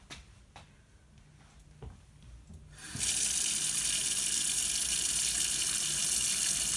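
A tap is turned on about two and a half seconds in, and water runs steadily into a sink for hand washing. Before that there are only a few faint handling clicks.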